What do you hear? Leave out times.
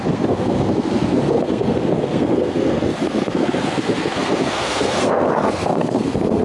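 Strong wind gusting over the microphone, with Atlantic surf breaking in the background.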